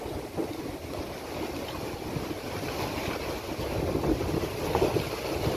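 Wind buffeting the microphone: a steady rumble with no distinct events, growing a little louder near the end.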